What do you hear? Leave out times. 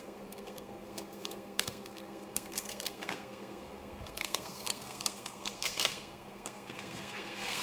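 Scattered light clicks and taps of hand work with a blade and the panel on the bench, over a steady faint hum.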